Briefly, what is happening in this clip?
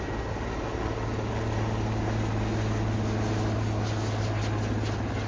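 Military helicopter running in flight: continuous rotor and turbine noise.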